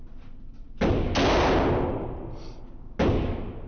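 Three 9mm shots from a compensated Glock 17L pistol, echoing in an indoor shooting stall: two in quick succession about a second in, and one a little after three seconds. The firing then stops, and small clicks follow. The pistol has stovepiped, a failure the shooter puts down to the gun being dry and the ammunition.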